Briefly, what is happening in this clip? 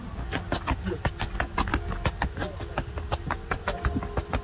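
Trainers tapping quickly on a rubber running track as feet step through an agility ladder.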